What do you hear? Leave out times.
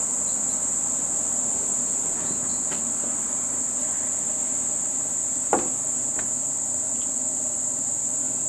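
Steady, high-pitched chorus of insects chirring without a break.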